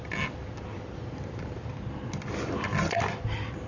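Mostly quiet room with faint clicks of a red plastic toy tube being handled, and a brief louder click or knock about three seconds in.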